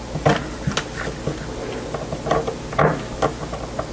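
Light clicks and knocks from a metal disc electrode being handled and pressed on an anti-static mat, irregular and scattered, with the loudest knock about three seconds in.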